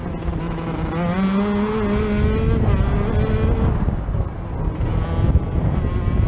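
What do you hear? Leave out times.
Birel six-speed shifter kart's two-stroke engine at racing speed, heard close on board. The engine note climbs in two long pulls, each ending in a sudden drop, and keeps rising and falling as the kart accelerates and slows through the corners.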